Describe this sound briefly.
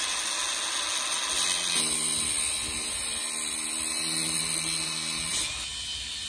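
A few knocks and clicks.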